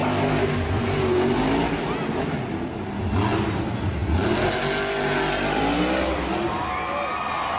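Monster truck engines revving hard, the low engine note rising and falling.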